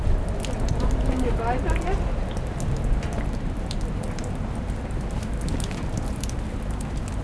Street Scene - After The Rain - Pedestrian & Raindrops
Recorded with a - Zoom 4n pro - (during and) after the rain in the middle of the city.
ambience, field-recording, noise, city, sound, ambient, traffic, street, people, soundscape